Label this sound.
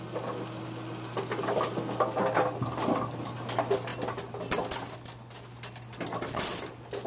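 pinsetter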